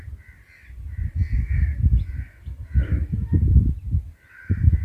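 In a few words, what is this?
crow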